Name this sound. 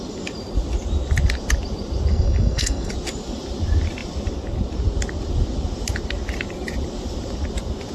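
plastic bag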